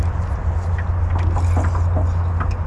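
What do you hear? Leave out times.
A steady low rumble with small scattered clicks and rattles as a spinning rod and reel are handled.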